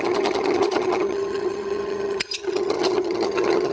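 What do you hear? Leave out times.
Drill press running, its bit cutting into a small metal part: a steady motor hum with rapid scraping ticks from the cut.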